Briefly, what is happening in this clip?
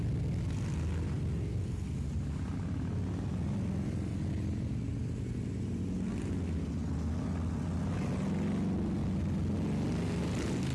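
Heavy truck diesel engines running hard and steady, the stalled wingbox truck pulling under load on a steep climb.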